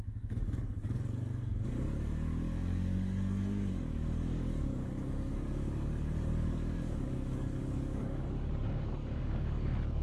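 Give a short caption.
Honda Rancher 420 ATV's single-cylinder four-stroke engine running under way, its pitch rising and falling several times as the throttle is opened and eased off.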